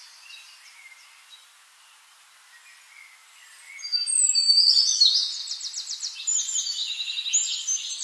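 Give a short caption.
Songbirds singing.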